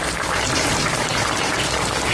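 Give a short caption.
Curry chicken simmering in a stainless steel pot on the stove, a faint crackle of small bubbles with a few light pops.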